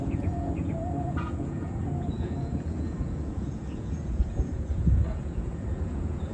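Distant Komatsu hydraulic excavator at work: a steady low rumble with a couple of brief knocks a little past halfway, under scattered bird chirps and faint insect calls.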